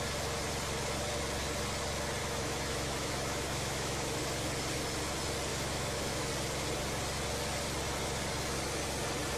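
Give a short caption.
Mini paddy huller running under load, driven by a 17 hp single-cylinder gasoline–LPG dual-fuel engine: a loud, steady mechanical din of engine and milling machinery at constant speed while hulled rice streams out of the chute.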